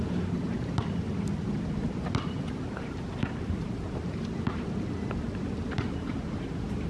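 A basketball being dribbled on a hard outdoor court: seven sharp bounces, a little over a second apart, over a steady low background noise.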